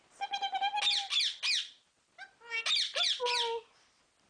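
Pet parrot squawking in its cage: a run of calls, some held on a steady note and several falling quickly in pitch, ending a little over three and a half seconds in.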